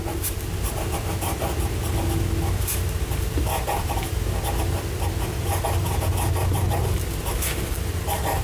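Medium steel nib of a Faber-Castell Grip fountain pen writing on paper: soft, faint scratching strokes as a word is written out, over a steady low hum.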